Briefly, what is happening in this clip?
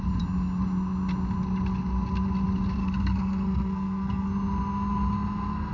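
A 2006 Honda S2000's four-cylinder engine, on stock exhaust and intake, heard from inside the cabin, running hard at high revs of about 5,500 to 7,000 rpm under throttle on track.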